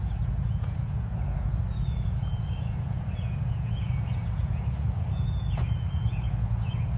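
Black-capped chickadees singing their two-note "cheese-burger" whistle, the second note a little lower, with other short bird chirps around them, heard over a loud, steady low rumble.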